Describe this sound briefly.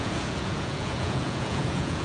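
Aceretech PP woven-bag shredder and pelletizing line running: a steady, loud machine noise of motors, conveyor and plastic being shredded.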